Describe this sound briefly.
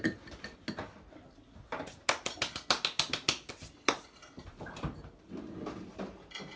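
Spoon clinking and tapping against a container in quick runs of sharp clicks while a cornstarch and cold-water slurry is made for gravy.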